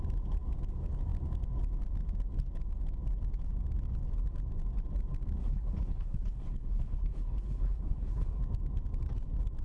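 Car driving on an unpaved dirt road, heard from inside the cabin: a steady low rumble of engine and tyres on the rough surface, with frequent light ticks and rattles and a faint steady tone.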